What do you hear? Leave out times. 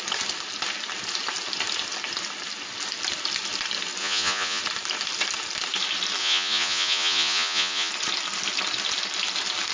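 Marinated chicken wings frying in hot oil in a frying pan: a dense, steady sizzle full of small crackles and pops.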